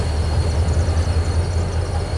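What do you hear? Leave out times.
A freight train's last cars rolling away over the rails: a steady low rumble.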